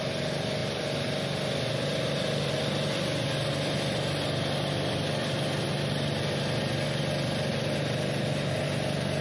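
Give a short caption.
Transport-refrigeration unit's Bitzer compressor running steadily on test, an even machine hum with a steady low drone and a higher tone above it.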